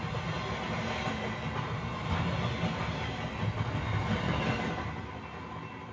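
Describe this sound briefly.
A train running, heard as a recorded soundtrack.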